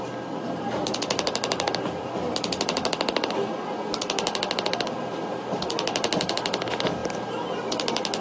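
Engraving chisel being tapped into the steel action of a 12-bore shotgun, cutting scrollwork: bursts of rapid metallic ticks, about six bursts each under a second long, with short pauses between.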